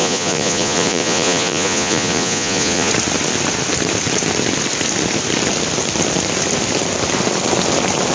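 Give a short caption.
Heavy downpour: a steady hiss of rain striking a flooded footpath and standing water.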